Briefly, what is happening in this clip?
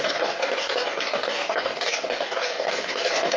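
A wire whisk beating thick chocolate batter in a plastic mixing bowl, with rapid, continuous clicking and scraping of the wires against the bowl as milk is worked in to thin the batter.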